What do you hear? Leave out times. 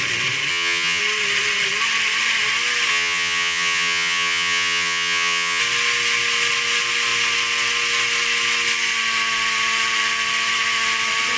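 Countertop blender motor running at full speed, blending a liquid protein shake.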